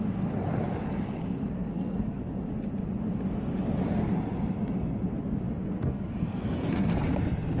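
Car cabin sound while driving: a steady low engine hum with road and tyre noise. A sharp knock comes about five and a half seconds in and a few more follow shortly after, as the wheels cross railroad tracks.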